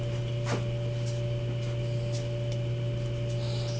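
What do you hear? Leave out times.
Steady electrical hum from the stage sound system, with a fainter steady higher tone over it and a few scattered faint clicks and taps.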